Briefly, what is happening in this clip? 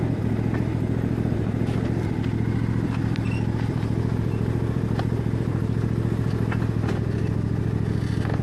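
Ride-on miniature railway train running along its track: a steady engine drone, with a few sharp clicks and clatters from the running gear scattered through it.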